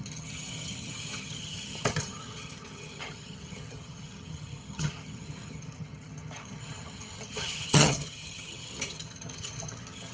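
BMX bike riding on concrete: tyres rolling under a steady noise, and a few sharp knocks from the bike hitting the ground, the loudest about seven and a half seconds in.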